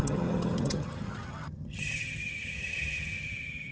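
The low tail of the backing track fades away, then about two seconds in a soft hiss of static with a steady high tone starts and slowly dies down.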